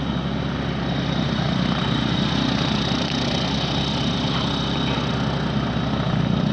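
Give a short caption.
A distant engine running steadily.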